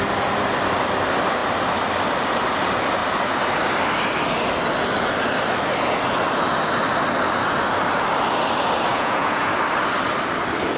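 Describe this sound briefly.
Steady rushing of water flowing along a narrow canal, a constant hiss with no let-up.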